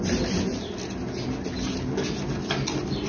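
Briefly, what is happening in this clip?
Scissors cutting through corrugated cardboard: a few crisp snips and the rustle of the sheet being handled, over a low steady hum.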